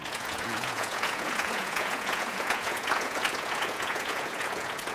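Audience applauding: many hands clapping, starting suddenly and then holding steady.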